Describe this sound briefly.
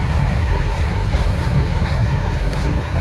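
Shrimp boat's engine running steadily as the boat passes close by, a constant low rumble.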